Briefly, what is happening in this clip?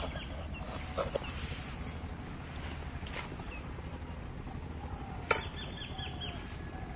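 Steady high-pitched drone of insects, with a few short bird chirps and scattered light clicks.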